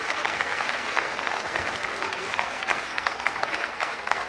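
Spectators applauding in the hall after a point in the table tennis match, many hands clapping together, easing off slightly near the end.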